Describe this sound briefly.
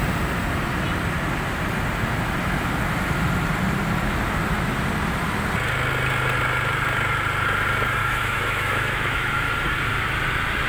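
Street traffic: motor scooters, motorcycles and cars passing with their engines running, giving a steady hum of traffic.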